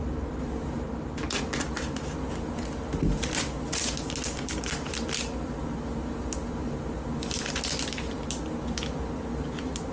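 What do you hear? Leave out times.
Handling sounds: a plastic retail bag crinkling in short bursts.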